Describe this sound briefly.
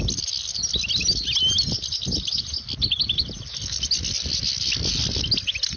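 European goldfinches twittering: a dense run of quick, high chirps and short trills.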